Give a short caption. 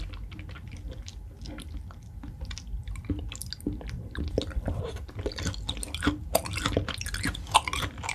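Close-miked wet chewing of raw beef and sea urchin roe: soft, squishy mouth sounds with many small, irregular lip and tongue clicks.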